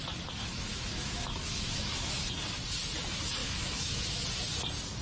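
Food sizzling in a wok over a high gas burner flame, a steady hiss, with a few short metal clinks from the ladle against the wok.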